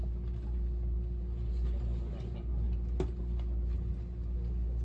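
Inside the cabin of a JR E657 series electric train running slowly into its terminal platform: a steady low rumble and hum, with one sharp clack about three seconds in.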